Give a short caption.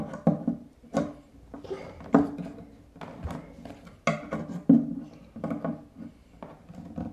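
Hand screwdriver working a screw at the bottom joint of a white IKEA Kallax shelf's panels, with irregular clicks, knocks and scraping from the tool and the hollow board.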